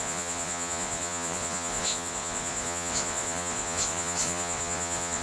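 Cricket trilling steadily, a high, rapidly pulsing note without a break. There are a few sharp clicks, the loudest about two seconds in.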